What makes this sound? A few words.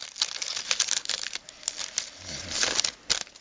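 card wrapper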